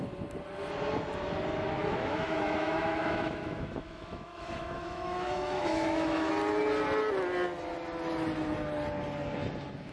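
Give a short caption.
Superbike racing motorcycles accelerating away from pit exit one after another, engines revving up through the gears: the pitch climbs and drops back at each upshift, several times over.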